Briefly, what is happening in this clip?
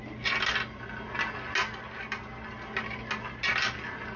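Glass marbles rolling and clattering down a plastic marble run: many sharp clicks and knocks as they drop from trays into spiral funnels and chutes, over a steady low hum.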